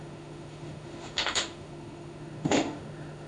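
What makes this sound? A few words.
wooden blocks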